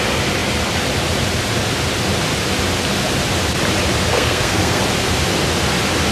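Steady hiss of an old analog videotape recording, spread evenly from low to high pitches.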